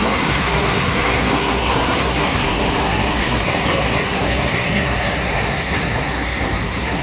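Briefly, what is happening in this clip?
Steady rushing water of a small rock-garden waterfall.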